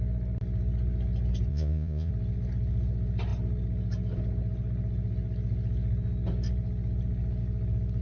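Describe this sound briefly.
A fishing boat's engine running steadily, a low hum.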